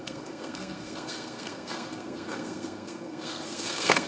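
Soft handling noises from gloved hands and equipment working over a resuscitation manikin: faint rustles and small knocks, with one louder brief rustle about four seconds in.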